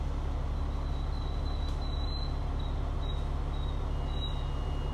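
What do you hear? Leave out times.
Kowloon Motor Bus engine and running noise heard from inside the bus while it drives: a steady low drone.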